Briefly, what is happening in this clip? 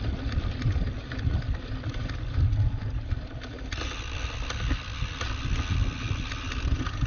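Wind noise over a bike-mounted or rider-worn camera microphone, with the rattle and tyre noise of a cyclocross bike being raced over rough dirt and grass.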